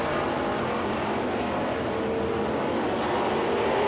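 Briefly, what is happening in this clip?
A pack of USRA B-Modified dirt-track race cars at racing speed, their V8 engines rising and falling in pitch as the field circles the oval.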